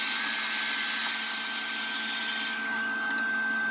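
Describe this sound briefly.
A table saw and its dust extraction switch on and run with a steady motor whine.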